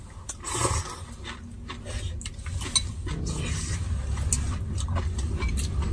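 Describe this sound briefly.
Close-up eating sounds: light clicks of chopsticks against porcelain bowls and chewing.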